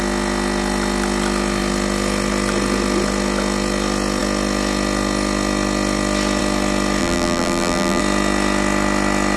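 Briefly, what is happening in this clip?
Nespresso Pixie capsule machine's pump buzzing steadily as it brews a lungo.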